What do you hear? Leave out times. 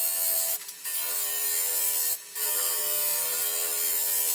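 A turning tool cutting into a large plane-wood bowl blank spinning on a wood lathe.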